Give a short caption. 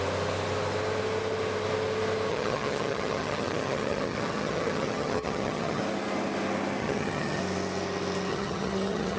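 Large farm tractor's diesel engine running steadily under load, pulling a slurry tanker with a trailing injector through a field, with a high whine over the engine note.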